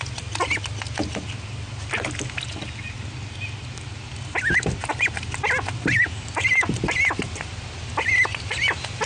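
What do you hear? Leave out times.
Young ducks splashing and dabbling in shallow water in a plastic kiddie pool.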